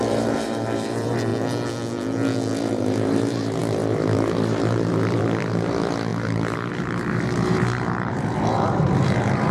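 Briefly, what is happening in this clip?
Several racing motorcycle engines running together on a sand track, their pitch rising and falling as the bikes open and close the throttle.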